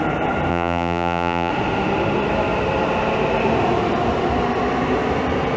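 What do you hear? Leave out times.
Dubai Metro train pulling into an underground station behind glass platform screen doors: a steady rumble of wheels on rail with the electric motors' whine shifting in pitch as it slows.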